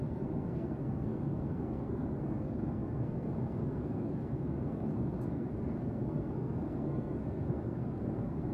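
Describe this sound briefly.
Steady low rush of a Boeing 767-400ER's cabin noise at cruise altitude, heard from inside the economy cabin, unchanging throughout.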